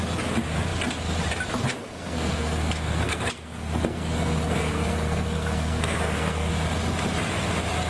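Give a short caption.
Komatsu PC200 excavator's diesel engine running steadily under working load.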